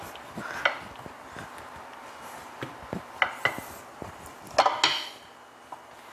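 White rolling pin rolling out dough on a hard countertop, giving irregular clicks and knocks as it rolls and bumps the surface, the loudest about four and a half seconds in.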